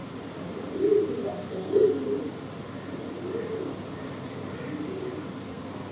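Pigeons cooing in the background, with the loudest coos about one and two seconds in, over a faint steady high-pitched whine.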